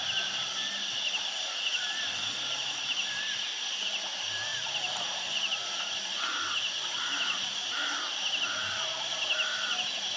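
Insects chirring steadily at a high pitch, with scattered short bird calls. In the second half a creature gives a short call six times, a little under a second apart.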